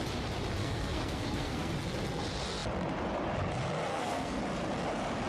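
Steady rushing roar of rockets firing from a multiple rocket launcher, its hiss dulling slightly about halfway through.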